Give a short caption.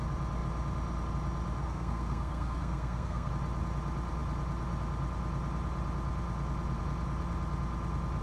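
Excavator's diesel engine running steadily at a constant speed.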